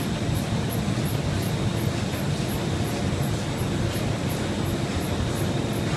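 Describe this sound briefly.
Ding Shung FM-1050 film laminating machine running.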